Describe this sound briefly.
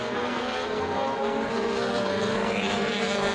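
Several four-cylinder Super Stock dirt-track race cars running laps, their engines rising in pitch as they accelerate and falling as they back off for the turns, several at once overlapping.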